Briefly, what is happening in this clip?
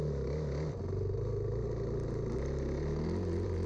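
Enduro dirt bike engine running hard under throttle while riding through snow, its revs rising and falling continuously. The throttle shuts off briefly a few times.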